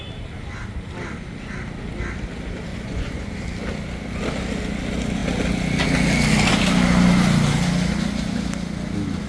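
Road traffic running past, swelling as a heavy vehicle goes by about six and a half seconds in and then fading.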